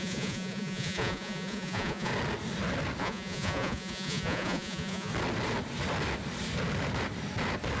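Two jet dragsters' jet engines running at high power with afterburners lit: a loud, continuous rush broken by irregular rapid cracks and pops.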